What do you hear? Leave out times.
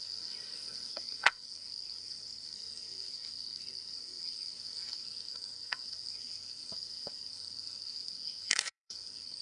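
Steady high-pitched chorus of night insects such as crickets, one unbroken trill.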